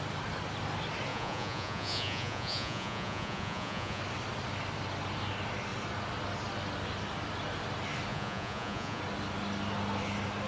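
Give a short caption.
Monorail car running along its track with a steady low motor hum.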